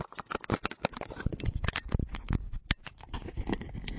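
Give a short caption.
Handling noise from fingers rubbing and knocking on the camera right at its microphone.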